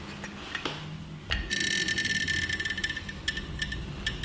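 Hand-squeezed caulk gun pushing acrylic caulk into a baseboard seam: a faint high squeak that lasts about two seconds, followed by several light clicks.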